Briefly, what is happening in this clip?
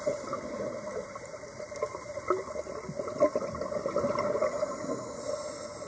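Underwater ambience heard through a diving camera's housing.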